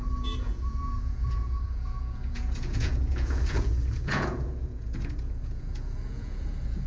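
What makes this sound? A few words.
excavator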